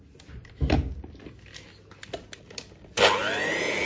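A few light knocks and a dull thump about a second in, then near the end a Katomo electric hand mixer switches on abruptly and runs steadily with a high motor whine, its beaters whisking eggs and sugar in a bowl.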